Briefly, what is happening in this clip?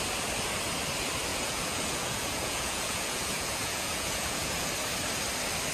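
Rushing water of a fast, swollen river below a waterfall.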